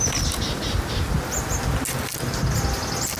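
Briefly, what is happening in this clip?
Small songbirds giving short, thin, high-pitched calls, one note falling in pitch, with several sharp clicks and a flutter of wings as a bird flies in to the seed-covered feeder post.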